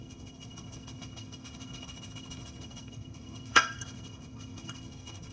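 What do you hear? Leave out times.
A few sharp clinks of a ceramic shaving mug being handled.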